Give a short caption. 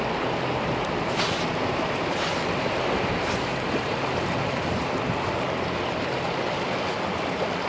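Surf washing on a sandy shore: a steady hiss, with a few short, brighter hisses now and then.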